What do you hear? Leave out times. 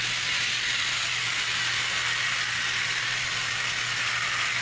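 Battery-powered Trackmaster toy train running on plastic track: the steady whir and rattle of its small geared motor and wheels.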